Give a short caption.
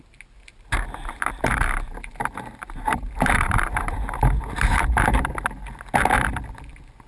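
Muffled underwater sound heard through a camera's waterproof housing as a freediver swims down to a rocky bottom: scattered clicks and taps over a low rumble of moving water.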